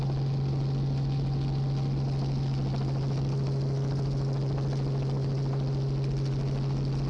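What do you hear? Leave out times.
Robinson R44 helicopter heard from inside the cabin: the six-cylinder piston engine and rotors make a loud, steady drone with a strong low hum.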